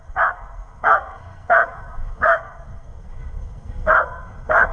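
Australian cattle dog (red heeler) barking at a protection helper who holds a bite sleeve: a Schutzhund guarding bark. Six sharp barks, about one every 0.7 seconds, with a pause of about a second and a half after the fourth.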